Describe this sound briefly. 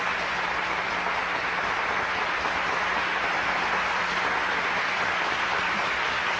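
Studio audience applauding steadily, with a low steady hum underneath.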